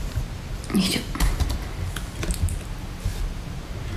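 A short murmured vocal sound about a second in, then a few faint, scattered clicks and taps.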